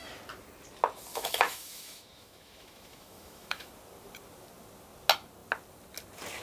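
A metal spoon clinking against a small steel bowl. There is a quick run of sharp clinks about a second in, then single clinks every second or two.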